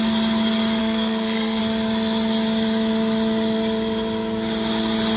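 A multipurpose woodworking machine runs with its bandsaw and grooving cutter going at once, making a steady machine hum with a constant tone, while the bandsaw cuts into a wooden block for a tenon.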